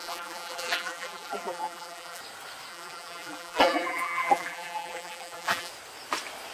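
Light clinks and knocks of a spoon and small ceramic bowls being handled and set down on a wooden table, over faint outdoor background noise; the loudest is a knock about three and a half seconds in, followed by a brief ringing.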